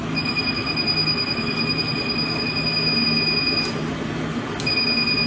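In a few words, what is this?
laser machine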